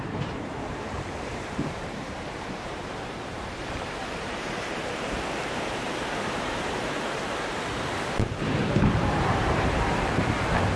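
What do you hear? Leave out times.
A single two-shaku (about 60 cm) firework shell.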